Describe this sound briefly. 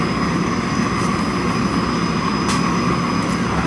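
Steady room noise.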